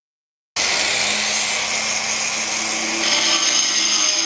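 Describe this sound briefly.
Handheld angle grinder with a cutting disc slicing through a ceramic floor tile.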